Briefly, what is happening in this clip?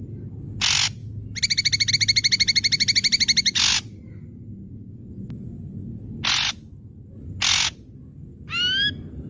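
Ashy drongo singing in short separate phrases: sharp harsh notes mixed with rising whistled upslurs.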